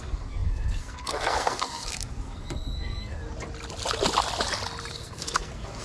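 Hooked smallmouth bass splashing at the surface beside the boat during the fight, in two bursts of splashing over a low rumble of wind and water.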